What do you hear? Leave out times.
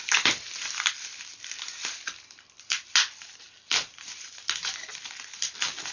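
Plastic parcel wrapping (black bin-bag plastic and cling film over bubble wrap) being picked at and torn open by hand, making irregular crinkling and crackling.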